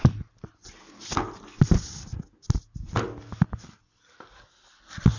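Irregular thuds and knocks with rustling in between: a phone being carried and handled while someone walks. There are four loud knocks, near the start, about two seconds in, a little after that, and near the end.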